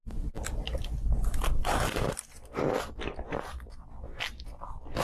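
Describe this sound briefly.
Ice being crunched and chewed close to the microphone.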